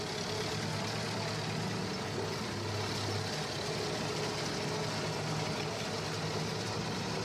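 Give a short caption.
Massey Ferguson farm tractor's diesel engine running steadily as the tractor drives along a dirt track.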